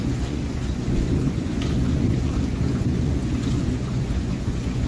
Soundscapes > Nature
STORM-Samsung Galaxy Smartphone, CU Heavy Rain, Loud Thunder Rumbles, Overlapped Nicholas Judy TDC
Heavy rain overlapping loud thunder rumbles.
loud, heavy, Phone-recording, rain, rumble, thunder, overlap